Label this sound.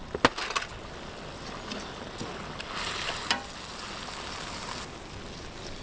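frying food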